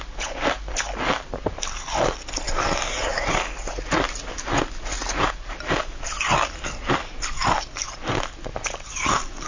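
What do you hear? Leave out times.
Close-up mouth sounds of a person biting and chewing frozen berries: dense, irregular crisp crunches that keep on without a break.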